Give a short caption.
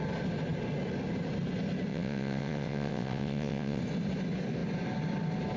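A train of long-distance passenger coaches rolling past at speed, a loud, steady noise of steel wheels running on the rails.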